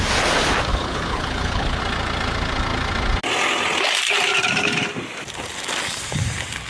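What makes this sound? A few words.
crushing packaging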